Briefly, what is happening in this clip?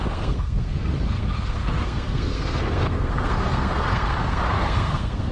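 Wind buffeting the microphone of a skier's camera during a downhill run.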